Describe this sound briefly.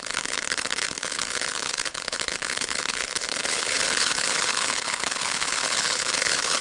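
Kimbolton Glittering Gemstones firework fountain burning with a steady hiss of sparks.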